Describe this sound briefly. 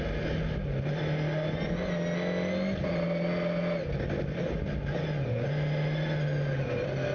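Ford Focus rallycross Supercar's turbocharged engine revving hard, heard from inside the cabin, its pitch climbing and dropping back again and again as the car is driven through gear changes and lifts.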